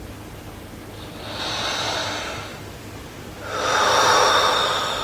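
A person breathing deeply, two slow audible breaths, the second louder and longer than the first.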